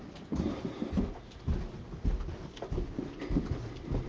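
Footsteps going down a flight of wooden stairs: irregular thumps with light clicks, about two a second.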